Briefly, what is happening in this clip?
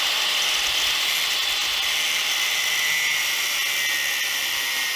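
Corded angle grinder with a cut-off disc running at speed and cutting through a rusty steel alternator-mount bracket. Its high whine starts suddenly and holds steady.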